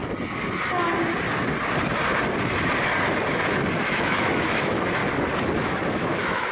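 Hitachi Class 802 intercity train passing at speed without stopping: a loud, steady rush of wheels on rail and moving air as the coaches go by close at hand.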